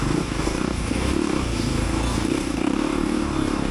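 Yamaha YZ250FX dirt bike's single-cylinder four-stroke engine running while the bike is ridden, its revs rising and falling with the throttle.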